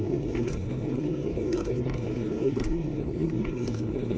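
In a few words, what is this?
bicycle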